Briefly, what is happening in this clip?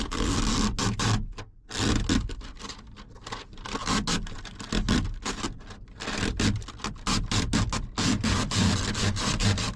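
Tinted plastic film being picked and peeled by hand off the inside of a topper window.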